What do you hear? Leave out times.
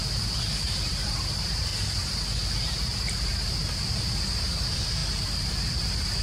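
Forest ambience: a steady high-pitched insect drone with a low rumble underneath, and a few faint bird chirps now and then.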